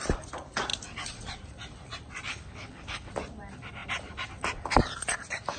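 A small dog panting close to the microphone in a quick, uneven run of breaths. A sharp knock comes just after the start and a louder one about five seconds in.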